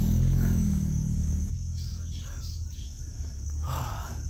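A motorcycle's engine runs with a low hum and cuts off abruptly about one and a half seconds in. Insects call throughout in a high, steady drone.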